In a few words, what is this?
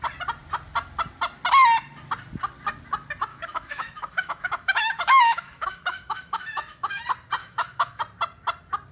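chicken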